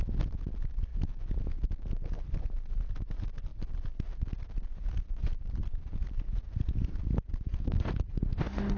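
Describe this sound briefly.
Wind buffeting a moving camera's microphone, with frequent knocks from jostling.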